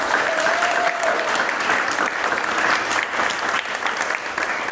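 A small group of people clapping their hands steadily.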